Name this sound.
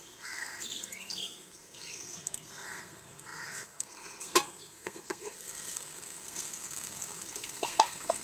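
simmering curry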